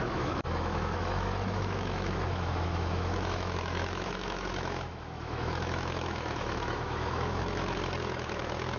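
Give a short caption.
Farm tractor engine running steadily while the tractor pushes soil with a front dozer blade.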